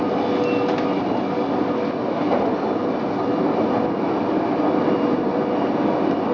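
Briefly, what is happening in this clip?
Stadler GTW 2/6 diesel railcar running along the track, heard from inside its cab: a steady rumble of wheels on rail with a constant hum, and a few faint clicks.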